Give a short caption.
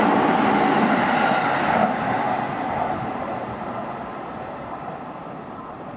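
Tokyo Metro 16000 series electric train running through the station at speed without stopping.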